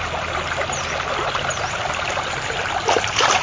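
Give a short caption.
Shallow rocky stream flowing and babbling steadily.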